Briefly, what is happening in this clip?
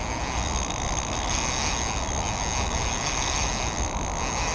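Insects chirring in a steady high buzz over a low, even wind rumble on the microphone.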